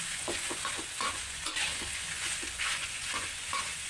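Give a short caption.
Shrimp and rice sizzling in a metal wok while a metal spatula scrapes and knocks against the pan.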